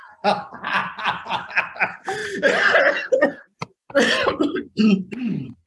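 A man laughing hard in a long run of bursts, broken by coughing.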